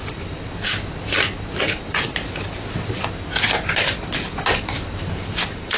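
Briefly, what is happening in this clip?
A deck of tarot cards being shuffled by hand.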